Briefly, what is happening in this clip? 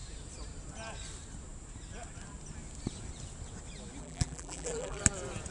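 Footballers shouting to each other across an outdoor pitch, with about four sharp thuds of a football being kicked.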